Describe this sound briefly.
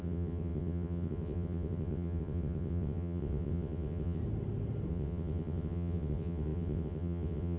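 Steady airliner cabin noise in flight: an even, deep rumble of the engines and airflow.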